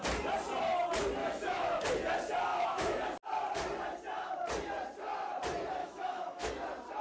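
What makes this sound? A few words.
chanting crowd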